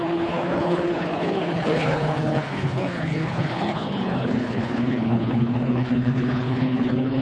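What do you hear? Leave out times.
Several stock cars' engines running hard in a racing pack, their pitches rising and falling as the cars pass.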